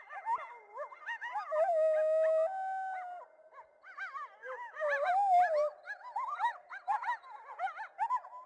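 Several coyotes yipping and howling together: quick rising-and-falling yips overlap with a few longer, held howls.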